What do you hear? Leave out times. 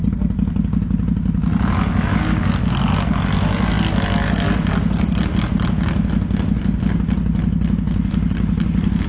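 ATV engine running at a steady, unchanging speed.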